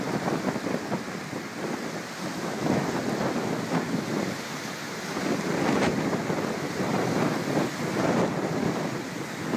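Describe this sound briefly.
Strong wind blowing over a lake, with small waves washing onto a pebble shore.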